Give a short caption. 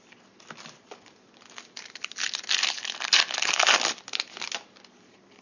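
Foil Yu-Gi-Oh! The Secret Forces booster pack wrapper crinkled and torn open.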